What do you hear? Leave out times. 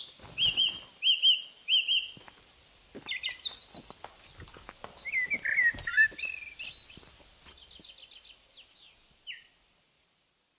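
Small birds chirping in short repeated phrases.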